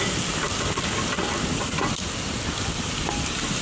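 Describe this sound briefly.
Minced meat sizzling steadily in a Petromax cast-iron Dutch oven over a campfire.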